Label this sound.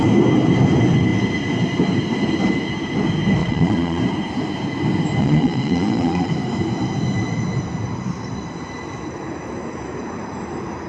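metro train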